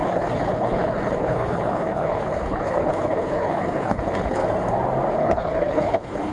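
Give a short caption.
Nissan Patrol SUV driving off-road, its engine working under load over a steady rushing noise.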